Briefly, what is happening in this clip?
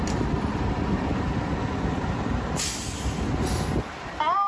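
Fire apparatus pulling out: heavy truck engines running, with short air-brake hisses.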